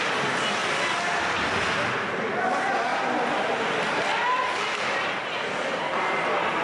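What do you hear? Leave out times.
Ice hockey game in an arena: overlapping shouts and calls from players and spectators, with knocks of sticks and puck on the ice and boards.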